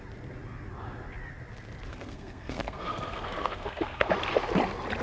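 A hooked mirror carp thrashing at the surface close to the bank, with irregular splashes that start about halfway through and are busiest near the end.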